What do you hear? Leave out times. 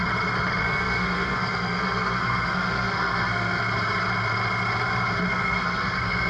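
Motorcycle engine running under way, heard from the bike with a steady rush of wind.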